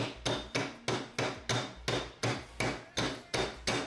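Hammer tapping a steel pin into the OEM shift plate held in a vise, metal on metal, in an even rhythm of about three strikes a second: the pin being started into the shifter.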